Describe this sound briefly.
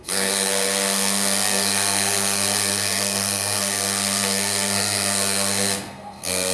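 Pneumatic engraver's handpiece buzzing steadily as its graver cuts into a Harley-Davidson engine cover.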